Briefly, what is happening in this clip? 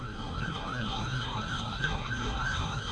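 Emergency-vehicle siren on an NHS blood service response vehicle, heard from inside the cabin.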